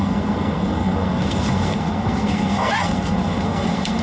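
Zipper on the inside pocket of a Coach signature-canvas handbag being worked open and shut, with a short rising zip about three seconds in.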